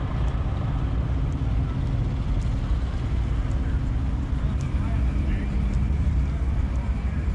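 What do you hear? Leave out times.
Steady low rumble of idling diesel semi-truck engines, with a murmur of voices.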